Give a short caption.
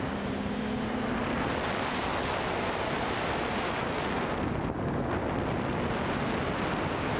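Armattan FPV Rev2 Tilt quadcopter's Tiger MT2216 brushless motors and 9x5 propellers whining in flight, heard from the camera on board.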